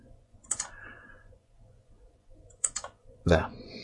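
Two short, sharp computer mouse clicks about two seconds apart, over faint room tone.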